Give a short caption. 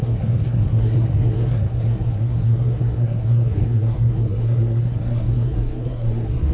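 ATR 42 turboprop's engines and propellers heard from inside the cockpit, a steady low drone with rumble as the airliner lands and rolls out along a dirt airstrip.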